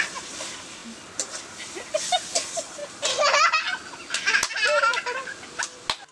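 A small child babbling and squealing in short, high-pitched bursts, with a few sharp knocks, likely from metal bowls or utensils. The sound drops off suddenly near the end.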